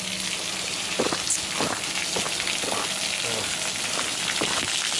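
Fuel spurting in several streams from holes in a tanker truck's tank and spattering onto the road, a steady crackling hiss.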